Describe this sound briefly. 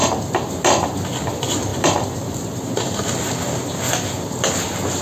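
A handful of faint, scattered clicks and light scrapes of hands and fingers against a large aluminium tray, over quiet room tone.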